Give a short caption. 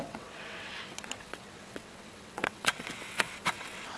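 Scattered light clicks and knocks of plastic parts being handled on a workbench, with faint rustling between them.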